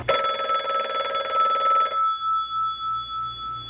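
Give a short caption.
Telephone ringing.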